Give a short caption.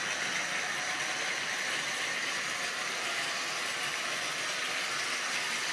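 Model railway goods train of open wagons running round the layout.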